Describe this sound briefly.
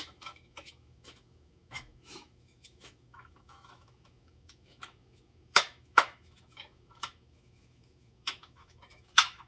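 Hard plastic toy parts clicking and scraping as carbonite-block bounty pieces are worked onto the hanger clips of a Razor Crest playset panel. The sharp clicks come in small groups with pauses between them.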